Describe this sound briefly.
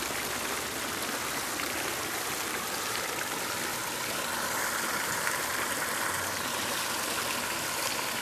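Water fountain jets splashing steadily into the basin.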